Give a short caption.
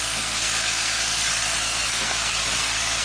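Automatic cosmetics production-line machinery running with a steady mechanical hum and hiss.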